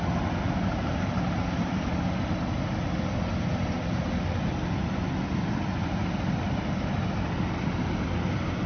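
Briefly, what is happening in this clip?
Kubota DC-105X rice combine harvester running steadily while cutting rice, its diesel engine and threshing machinery making a constant loud drone with a steady hum.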